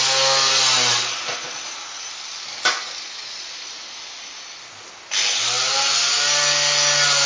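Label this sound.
power tool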